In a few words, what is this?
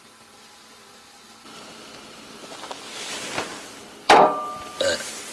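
glass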